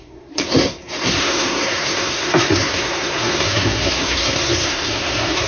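Kitchen tap turned on about a second in, water running steadily into the sink.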